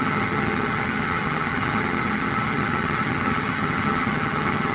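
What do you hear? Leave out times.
Sieg SX2P mini mill running steadily with a 10 mm end mill cutting an arc into a metal block, a constant high whine over a lower, rougher hum from the cut.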